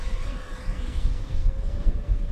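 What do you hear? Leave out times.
Motors of an HGLRC Sector 5 v2 FPV race quadcopter on a 4S battery whining at a steady pitch.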